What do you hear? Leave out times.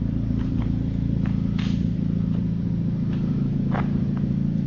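A car engine running at a steady speed.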